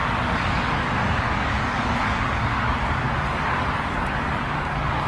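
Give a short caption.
Steady outdoor background noise at night: an even hiss with a low, uneven rumble underneath and no distinct events.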